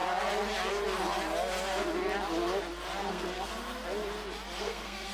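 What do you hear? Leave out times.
Several motocross bike engines racing around the track, their pitch rising and falling as the riders open and close the throttle and shift through the corners.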